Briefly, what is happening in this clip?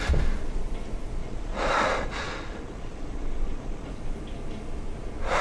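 A person's heavy, shaken breathing.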